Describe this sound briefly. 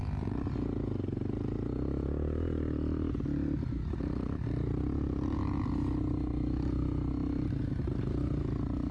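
Honda XR250 Tornado trail bike's single-cylinder four-stroke engine running steadily while being ridden on a dirt trail.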